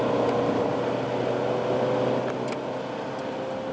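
Road noise of a car driving at highway speed: a steady tyre and engine hum with a faint tone that rises slowly in pitch, gradually getting quieter.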